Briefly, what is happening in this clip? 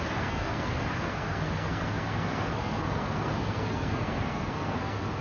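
Steady outdoor background roar, an even noise with a faint low hum running under it; the animal itself makes no audible sound.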